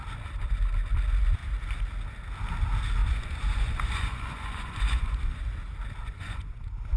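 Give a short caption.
Wind rushing over a moving skier's action-camera microphone, with the hiss and scrape of skis sliding on packed snow.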